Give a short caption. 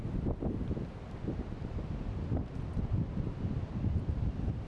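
Strong, gusty wind blowing across the microphone: a loud rushing noise with low buffeting that swells and eases with the gusts.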